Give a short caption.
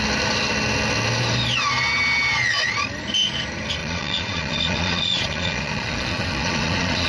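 Key duplicating machine running as a spare key is cut: the motor and cutter wheel hum steadily.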